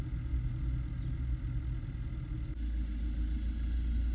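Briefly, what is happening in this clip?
Wind buffeting the microphone of a camera carried on a moving mountain bike, giving a loud, fluctuating low rumble.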